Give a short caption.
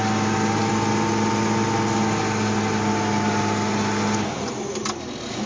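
Cat D5 bulldozer's diesel engine running while the dozer works, heard from inside the cab.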